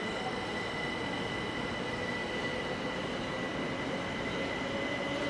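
Electric multiple-unit passenger train moving along the platform: steady rumble and rail noise with a high whine, and one tone slowly rising in pitch as it gathers speed.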